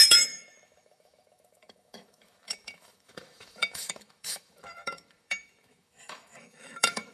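Steel tools against an anvil: one loud, sharp metallic clang that rings on briefly about half a second in, followed by a string of lighter clinks and taps of tongs and tools on the steel.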